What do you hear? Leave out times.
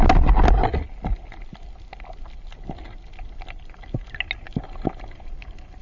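Underwater water noise and bubbling picked up by a diver's camera.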